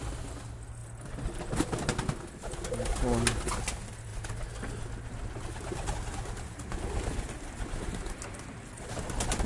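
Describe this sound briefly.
Domestic pigeons cooing softly and repeatedly.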